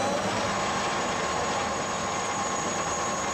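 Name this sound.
metal lathe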